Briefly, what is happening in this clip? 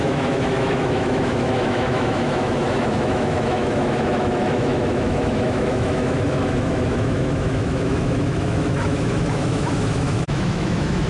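Jet aircraft passing low overhead.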